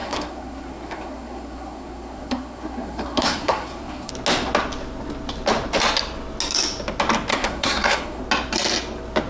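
Irregular plastic clicks, snaps and knocks as a Kyocera copier's control panel is taken apart by hand. They start about three seconds in, after a quiet stretch, and come thick and fast from then on.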